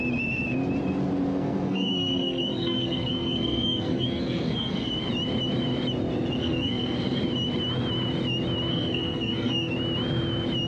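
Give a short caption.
Sea-Doo GTR 230 personal watercraft's supercharged three-cylinder Rotax engine running at a steady cruise. A high whine over it wavers and cuts out briefly a few times.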